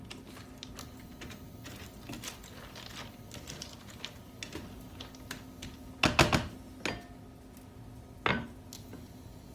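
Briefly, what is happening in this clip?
Cooking pasta being stirred and served from a frying pan.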